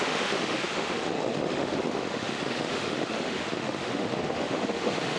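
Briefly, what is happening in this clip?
Wind buffeting the microphone over the wash of small waves.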